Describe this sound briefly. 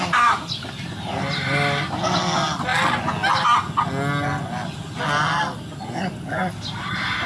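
Flock of domestic geese honking, in repeated runs of quick calls with louder single honks among them.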